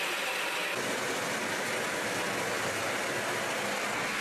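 Water from a hose spray nozzle drumming on a thin, bare (unpainted) metal roof sheet, as heavy rain would: a loud, steady rush of spray on metal. About a second in the sound takes on more low rumble.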